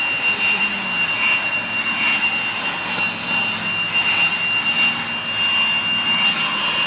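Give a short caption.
MATCC 12 V 110 W corded handheld car vacuum switched on, its motor spinning up to a steady high whine over a rush of suction air that varies as the nozzle moves over the cloth seat.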